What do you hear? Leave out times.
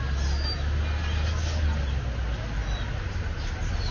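A rooster crowing over a steady low rumble of outdoor street noise.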